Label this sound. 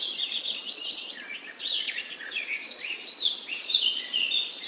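bird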